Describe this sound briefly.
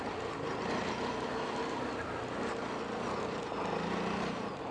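Off-road motorcycle engine revving up and down in repeated surges, over a steady engine note, as a rider fights up a steep loose climb with no run-up for momentum.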